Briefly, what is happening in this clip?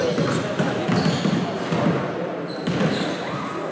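Basketball game heard in an echoing sports hall: the ball bouncing on the court, short high squeaks of basketball shoes, and players' indistinct voices.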